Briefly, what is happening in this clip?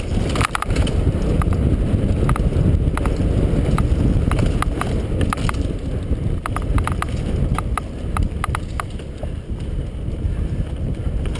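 Mountain bike riding fast down a dirt singletrack: a steady low rumble of wind on the microphone and tyres on the trail, with clattering knocks as the bike rattles over bumps.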